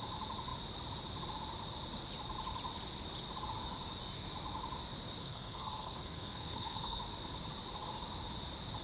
油茶園, 魚池鄉五城村, Nantou County - Cicada sounds
early morning, Birds and Cicada sounds